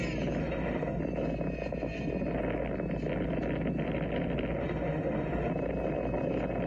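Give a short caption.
R/C plane's motor and propeller, recorded onboard with rushing air over the microphone.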